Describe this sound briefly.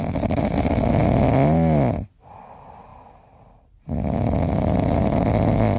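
A sleeping dog with a tennis ball in its mouth, snoring.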